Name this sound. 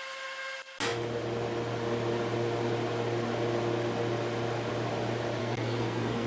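machine hum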